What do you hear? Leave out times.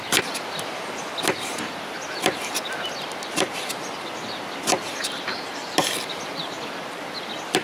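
A knife chopping an onion on a plastic cutting board.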